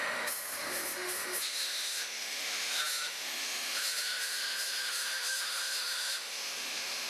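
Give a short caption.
A motor-driven grinder or sander running steadily while working a steel knife blade in repeated passes.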